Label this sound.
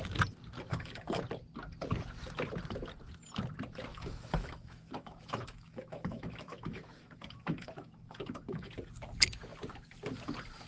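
trolling motor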